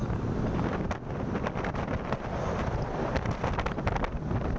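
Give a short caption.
Heavy wind buffeting on the microphone from riding in the open on a moving vehicle, mixed with the vehicle's running noise.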